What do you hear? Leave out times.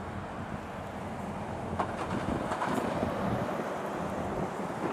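Heavy lorries running and driving past on the port roadway.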